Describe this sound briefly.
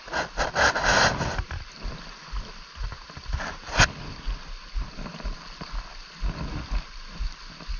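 Brook water running steadily.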